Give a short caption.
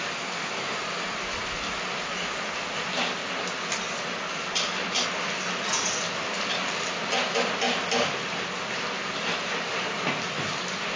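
Steel pieces clinking and knocking against a steel welding table as they are set in place.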